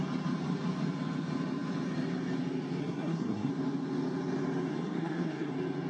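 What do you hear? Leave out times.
AMC Rebel's engine running steadily as the car drives along, a continuous low drone.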